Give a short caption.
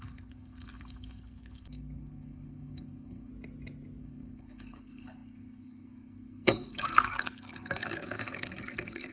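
Pour-over coffee being made: hot water trickling in a thin stream onto grounds in a paper filter, with faint dripping over a steady low hum.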